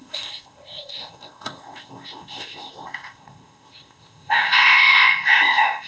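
A rooster crows once, loud, starting about four and a half seconds in and lasting about a second and a half. Before it there are only faint small clicks and taps.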